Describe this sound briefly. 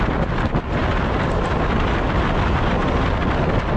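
Steady rushing wind on the microphone of a camera carried on a road bike riding at speed, with no distinct events.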